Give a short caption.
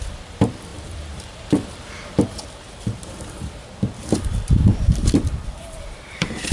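Glue stick being rubbed over a sheet of paper on a wooden table.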